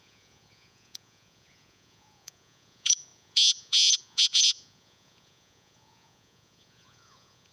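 Black francolin calling: one loud phrase of five quick, harsh notes lasting under two seconds, starting about two and a half seconds in.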